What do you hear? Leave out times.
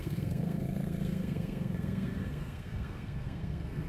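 Busy night-street ambience: voices of passers-by and passing motor vehicles over a steady background din of traffic and crowd.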